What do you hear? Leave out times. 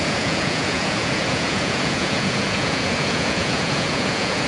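Mountain stream rushing over rock cascades: a steady, even rush of white water.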